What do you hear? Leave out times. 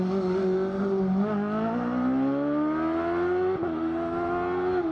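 Racing car engines revving hard and lifting off over and over as the cars weave through the slalom's cone chicanes.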